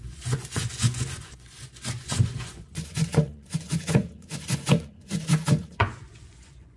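Chef's knife chopping garlic chives finely on a wooden cutting board: quick repeated knocks of the blade against the wood, about four a second, stopping near the end.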